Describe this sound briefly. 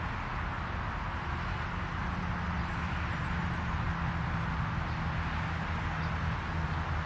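Distant road traffic, a steady wash of combustion-engine and tyre noise heard through the trees.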